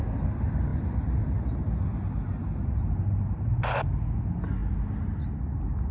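Steady low outdoor rumble of background noise, with one brief loud noisy burst about three and a half seconds in.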